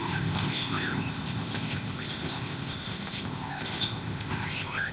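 Short, high chirping bird calls in the tree canopy, some sweeping up or down in pitch, with a few louder short rustling bursts from leaves and branches.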